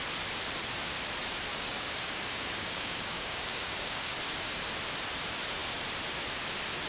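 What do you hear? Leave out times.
Loud, steady static hiss, even and unchanging throughout, with no other sound heard through it.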